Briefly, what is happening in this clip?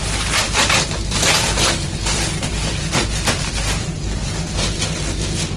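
Thin plastic packaging bags crinkling and rustling in irregular crackles as rubber pressure-cooker gasket rings are handled and packed into them, over a steady low hum.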